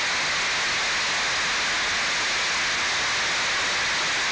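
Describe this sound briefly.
Hailstorm: heavy rain and hail pelting down in strong wind, a steady, very loud hiss with no let-up.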